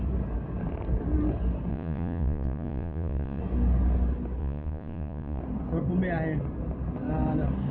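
Steady low rumble of a vehicle heard from inside its cabin, with brief voices about six seconds in and again near the end.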